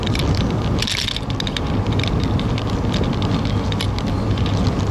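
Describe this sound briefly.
Bicycle riding along a paved trail, heard from a camera on the bike: a steady low rumble of tyre and wind noise, with frequent small clicks and rattles from the bike and its mount over bumps.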